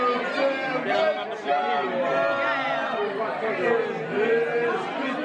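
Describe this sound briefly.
A group of people chattering, many voices talking over each other at once.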